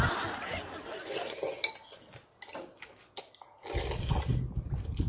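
Dishes and cutlery clinking in scattered light knocks while eating, with laughter fading out at the start and a muffled low rumble near the end.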